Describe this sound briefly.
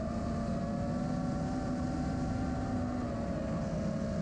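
Brushless motors of a 5-inch FPV racing quadcopter (Xing X2207 2450KV) whining in flight over a steady rush of wind and prop noise.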